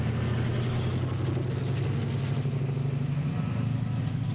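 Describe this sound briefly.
Two Class 68 diesel-electric locomotives moving off along the platform, their Caterpillar V16 diesel engines running with a deep, steady throb. A thin high whine rises slowly.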